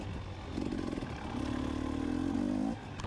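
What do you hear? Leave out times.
Dirt bike engine heard close up, revving up and dropping back again and again as the throttle is opened and shut through gear changes.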